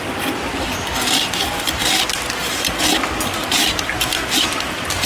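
Kitchen knife slicing fresh red chilies on a wooden chopping block. About eight irregular knife taps on the wood begin about a second in, coming roughly every half second.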